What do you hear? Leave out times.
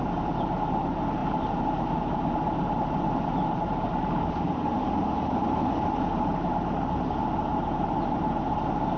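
A car driving, with steady engine and road noise and no sharp events.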